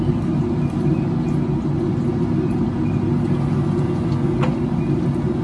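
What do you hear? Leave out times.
Pit Boss pellet smoker running at start-up: a steady low hum from its combustion fan while it smokes before the fire catches.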